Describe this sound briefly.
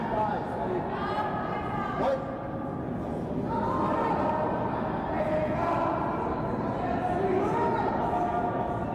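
Indistinct voices of curlers talking among themselves on the ice, under the steady hum of the rink.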